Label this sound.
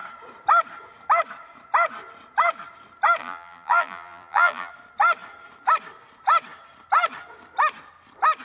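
dog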